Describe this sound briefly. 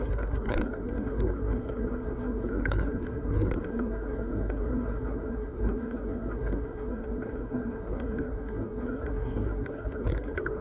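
Bicycle riding along a path.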